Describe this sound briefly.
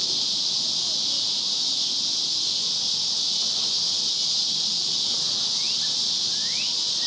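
Steady high insect chorus, like crickets, in a summer field.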